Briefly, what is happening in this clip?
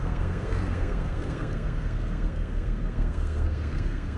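Waterfront ambience: a low, uneven rumble under a steady wash of noise.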